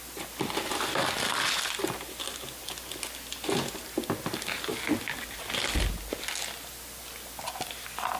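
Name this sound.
card pack wrapper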